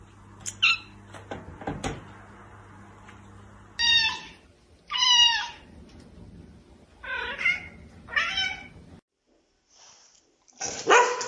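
A domestic cat meowing loudly four times, each call sliding down in pitch. After a short silence near the end, a dog barks.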